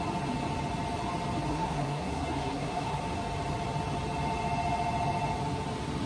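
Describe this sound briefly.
Shinkansen platform departure bell ringing in a steady two-tone trill over the low hum of a stationary E4 series Max train.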